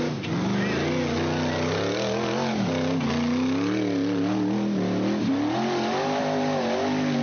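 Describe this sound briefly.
Rock bouncer buggy's LS V8 engine revving hard again and again, the pitch rising and falling as the throttle is worked on a steep rocky climb.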